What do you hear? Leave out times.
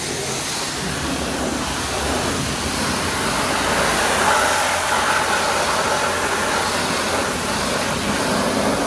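High-pressure water spray from a self-serve car wash wand hitting a car's bodywork: a steady hiss that swells and eases as the jet moves over the panels.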